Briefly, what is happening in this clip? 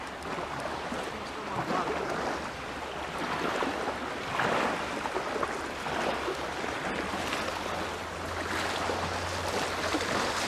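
Shallow water sloshing and splashing around a wader's legs, in uneven swells, with small waves washing onto the sand at the water's edge.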